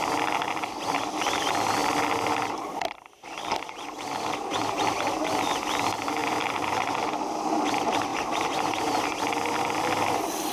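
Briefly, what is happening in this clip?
Radio-controlled car driving over pavement, heard from a camera riding on it: steady motor, gear and tyre noise.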